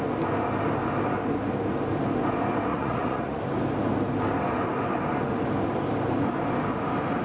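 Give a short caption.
Diesel engine of the Botchan Ressha replica steam locomotive running steadily, with its wheels rolling along the tram rails.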